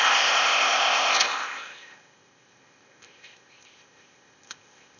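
Heat gun blowing hot air, a steady rushing hiss that stops with a click about one and a half seconds in and dies away over half a second. A few faint light clicks follow, with one sharper click near the end.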